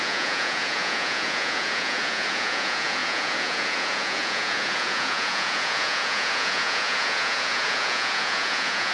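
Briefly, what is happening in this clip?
Heavy rain falling steadily: a loud, even hiss that holds without a break.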